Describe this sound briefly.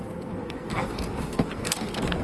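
Engine and road noise heard inside the cabin of a 1988 Buick Electra Estate wagon with its 5.0-litre Oldsmobile V8, driving at low speed.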